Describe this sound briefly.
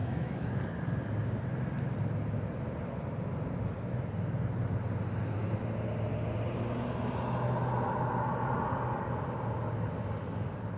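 Road traffic.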